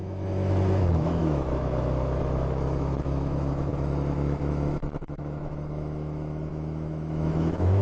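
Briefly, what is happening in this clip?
Honda CD185 180cc four-stroke parallel-twin motorcycle engine running under way.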